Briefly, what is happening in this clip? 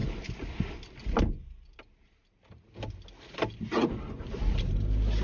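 A person getting into a car.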